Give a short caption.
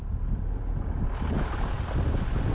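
Motor vehicle driving: a steady low rumble with frequent knocks and rattles.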